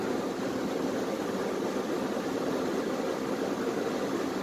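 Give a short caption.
Steady hum and rumble inside a Tatra T3SU tram, with a few faint clicks.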